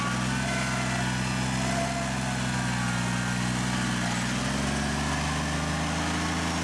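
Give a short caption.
Kubota sub-compact tractor's diesel engine running under heavy load while its front loader pushes dirt. The engine note sags and picks up again several times as the tractor struggles some.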